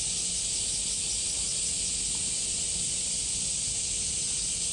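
Loud, unbroken chorus of summer cicadas: a steady high hiss with no pauses.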